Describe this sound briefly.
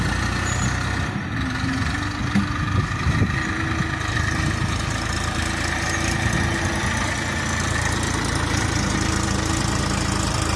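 Diesel tractor engine working under load as the tractor pushes and levels soil with its rear blade.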